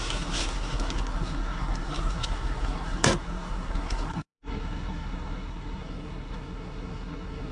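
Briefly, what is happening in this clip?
Motor vehicle running.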